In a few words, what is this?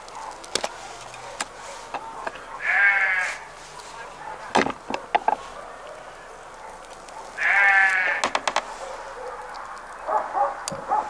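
livestock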